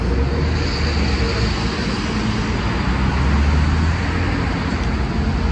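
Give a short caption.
Road traffic on a city street.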